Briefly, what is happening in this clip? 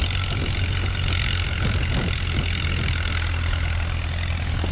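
Tractor engine running steadily as it tows a boat used as a sled over snow.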